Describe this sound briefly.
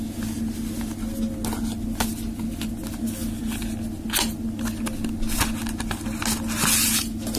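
Hands handling a smartphone's cardboard retail box and its inserts.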